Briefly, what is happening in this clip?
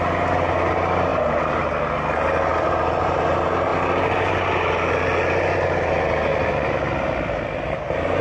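Off-road truck engine working hard as the truck fords a river and climbs out up the bank.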